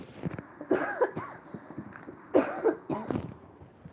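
A person coughing in two short bouts, about a second in and again about two and a half seconds in.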